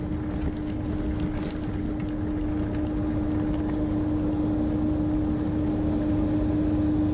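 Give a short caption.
Electric motor of an Attitude wheelchair-bike attachment humming steadily under way, over a low rumble of wind and road noise.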